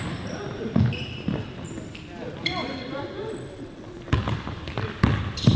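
Basketball bouncing on an indoor court in an irregular run of thuds, with short high-pitched squeaks of sneakers among them.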